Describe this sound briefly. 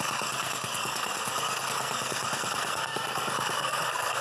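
Gas-powered jumping jack tamping rammer running steadily, its foot pounding rapidly on a loose gravel base as it compacts it: a fast, continuous hammering over the engine.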